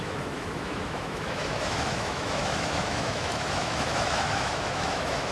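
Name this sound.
river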